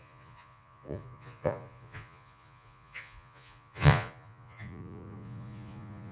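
Kitchen knocks and clatter, a few light ones and one sharp bang about four seconds in, then a short high beep and a steady electrical hum as an appliance starts up.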